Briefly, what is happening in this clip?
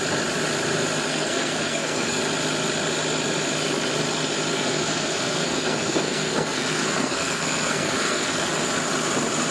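Longtail boat's open automotive engine on its long propeller shaft running steadily at cruising speed, loud and close.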